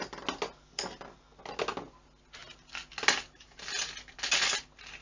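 Small metallic clinks and taps as a metal bobbin case and small tools are handled on a sewing machine's bed, with short rustles in between, louder and longer in the second half.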